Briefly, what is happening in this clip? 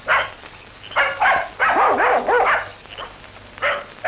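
Crickets chirping in a steady, even pulse over a faint low hum.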